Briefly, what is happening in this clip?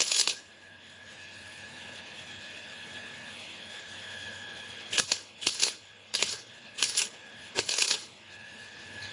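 Wire-feed (MIG) welder laying short bursts of welds to fill pinholes and tears in a rusted fender well, each pull of the trigger giving a crackling, sizzling arc.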